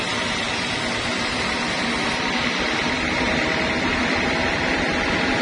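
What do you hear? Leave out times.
Large vertical band sawmill running steadily, its blade ripping lengthwise through a teak cant as the carriage feeds it through.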